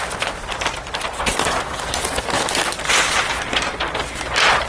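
Large sheet of flip-chart paper rustling and crackling as it is lifted and flipped over the easel pad, with scattered small crinkles and two louder swishes about three and four and a half seconds in.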